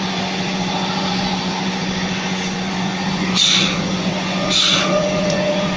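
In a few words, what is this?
CNC router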